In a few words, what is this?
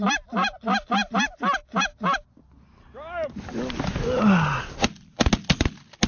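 goose call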